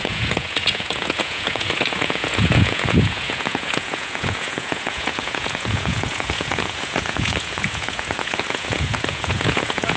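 Rain falling steadily, heard as a constant hiss full of dense, irregular sharp drop clicks.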